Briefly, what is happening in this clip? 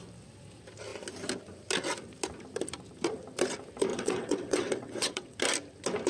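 Metal cooking utensils knocking and scraping against a metal pot and frying pan while food is stirred.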